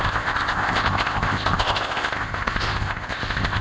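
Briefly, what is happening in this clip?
Mountain bike tyres crunching and skittering over loose gravel and stones on a descent, a dense, continuous crackle of small stones.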